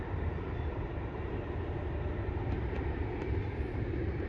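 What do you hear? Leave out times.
Long CN intermodal freight train rolling past, a steady low rumble with no breaks.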